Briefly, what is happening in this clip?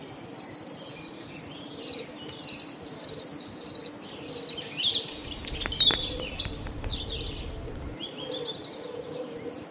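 Several wild birds singing and chirping at once.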